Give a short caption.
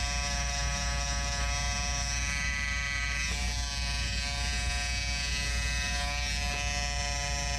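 Wahl Peanut electric trimmer buzzing steadily as its blades are pressed against machine embroidery to shave out the stitches.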